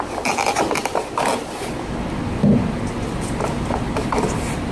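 Foam darts being pushed into a plastic Nerf clip magazine: a quick run of plastic clicks and scraping about half a second in, a dull knock near the middle, then a few lighter clicks.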